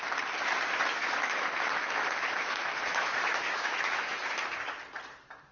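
An audience applauding, many hands clapping at once, dying away near the end.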